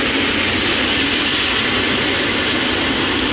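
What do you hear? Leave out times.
Steady engine and tyre noise inside a moving bus cabin on a wet road.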